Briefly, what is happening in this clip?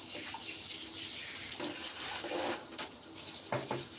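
Handheld shower head spraying steadily into a tub of soapy water while a cat is rinsed, with splashing.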